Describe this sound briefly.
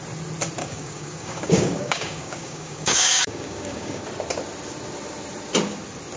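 Thin clear plastic bag crinkling and crackling in short bursts as a bundle of plastic lotas is wrapped by hand.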